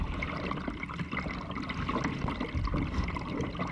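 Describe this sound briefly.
Kayak paddle blades dipping and pulling through the water, with splashing and trickling drips, and a few dull knocks.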